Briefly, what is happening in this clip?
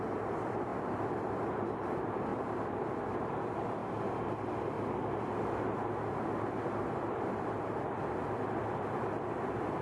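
Steady rushing noise of jet engines and airflow inside an airliner cabin in flight, unchanging throughout, with a faint low steady hum beneath it.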